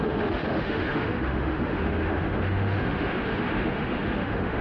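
Steam mill machinery running steadily: a continuous even mechanical noise, with a low hum that comes and goes about a third of the way in.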